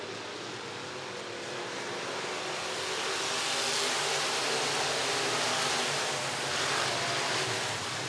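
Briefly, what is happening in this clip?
A pack of IMCA Sport Mod dirt-track race cars with V8 engines running hard around the oval on a green-flag restart.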